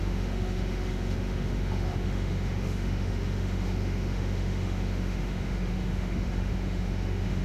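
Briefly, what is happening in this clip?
The engine of a Philippine outrigger boat (bangka) running steadily under way, a constant low drone, with water washing along the hull and float.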